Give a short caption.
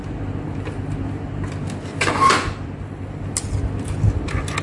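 Irregular clicks, taps and knocks of plastic and metal parts being handled as an Epson EB-W01 projector is taken apart by hand at its metal-shielded power-supply unit.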